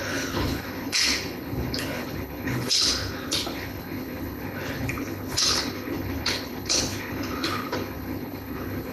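Close-up wet eating sounds of fufu and banga soup eaten by hand: about six short, sharp smacks and slurps, the loudest about two and a half seconds in.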